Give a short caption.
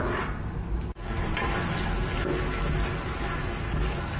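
Diced raw chicken sizzling in olive oil in a frying pan, stirred with a wooden spatula that knocks and scrapes against the pan at irregular moments.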